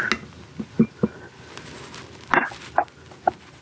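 Bar-top cork stopper being twisted and worked loose in the neck of a glass gin bottle: a few small clicks and knocks, with one sharp click about two and a half seconds in.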